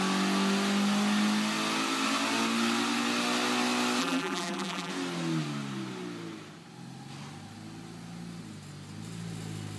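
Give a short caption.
Subaru BRZ's 2.0-litre flat-four running through a PERRIN cat-back exhaust during dyno pulls.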